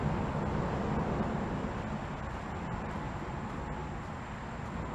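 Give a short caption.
Road traffic passing over a bridge: a steady rumble of tyres and engines that swells and eases as vehicles go by.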